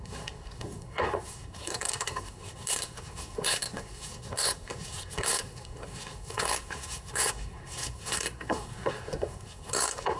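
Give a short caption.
Metal hand tools clicking and clinking on a car engine.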